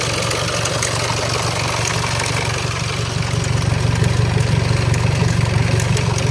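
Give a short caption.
Range Rover Evoque's Ingenium four-cylinder diesel idling steadily with a timing-chain rattle, which the mechanics put down to a slightly stretched timing chain.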